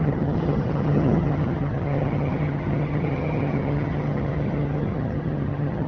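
Motorcycle cruising at a steady speed: the engine's even drone mixed with wind and road noise rushing over the on-bike microphone.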